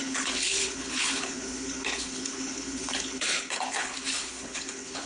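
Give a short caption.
A plastic measuring spoon scooping powdered sodium carbonate (washing soda) from a plastic jar, with irregular clicks, taps and scrapes of spoon on jar, over a steady low hum.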